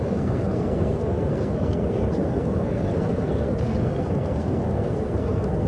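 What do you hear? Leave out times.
Steady low rumble of a distant CSX mixed freight train carrying across the river.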